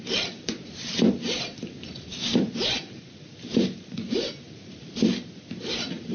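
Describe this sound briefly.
Chef's knife chopping vegetables on a plastic cutting board.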